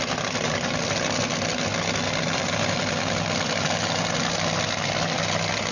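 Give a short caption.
Drag-racing car engines idling loudly and steadily, with no launch or full-throttle run.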